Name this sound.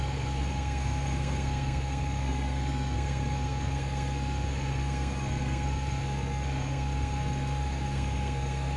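engine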